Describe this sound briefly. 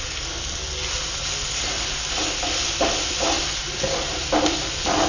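Chopped vegetables sizzling steadily in a hot non-stick frying pan as spice mix is sprinkled in and stirred with a wooden spatula.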